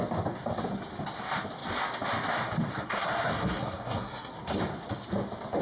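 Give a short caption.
Young mastiff puppies scampering and scuffling on a wooden floor.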